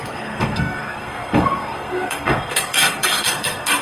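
Sounds of a person eating fish and rice with bare hands from ceramic plates: a quick run of sharp clicks and smacks starting about one and a half seconds in, loudest around three seconds in.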